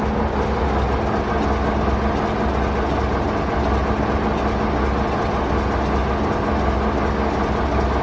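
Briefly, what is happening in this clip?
BR Class 33 diesel locomotive 33201 idling while standing at the platform, its Sulzer eight-cylinder engine giving a steady drone with a low, even throb.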